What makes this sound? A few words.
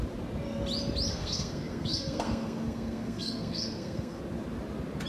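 bird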